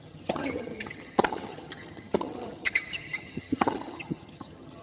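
Tennis rally: a serve and then racket strikes and ball bounces, sharp pops about a second apart, five or so in all, heard faintly.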